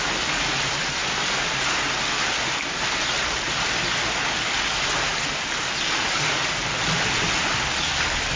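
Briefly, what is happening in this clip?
Water running down the lanes of a water slide, a steady rain-like hiss.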